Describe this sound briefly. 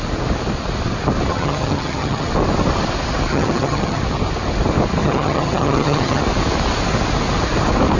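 Wind gusting against the microphone over the steady rush of breaking surf on a rough sea that is whipped up by an approaching typhoon.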